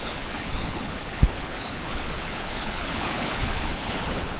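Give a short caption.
Small waves washing up on a sandy shore, with wind gusting over the microphone.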